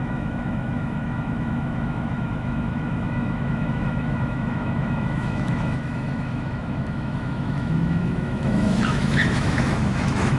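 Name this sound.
train horn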